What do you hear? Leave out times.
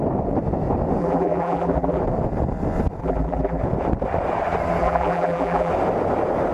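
Steady wind rushing over the microphone of a rider on a moving Suzuki motorcycle, with the bike's running engine underneath.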